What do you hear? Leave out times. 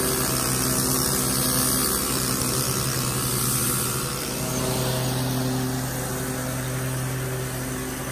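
Ferris Z1 36-inch stand-on mower's engine running steadily while mowing grass.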